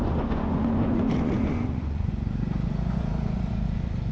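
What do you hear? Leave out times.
Honda ADV350 scooter's single-cylinder engine running under way with heavy wind and road noise.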